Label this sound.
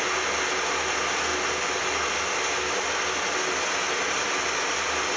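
lathe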